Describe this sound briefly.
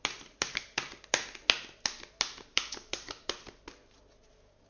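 A deck of angel oracle cards being shuffled by hand.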